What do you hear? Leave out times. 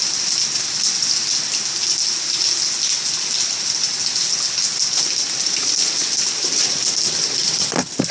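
Heavy rain falling steadily: a dense hiss of pattering drops.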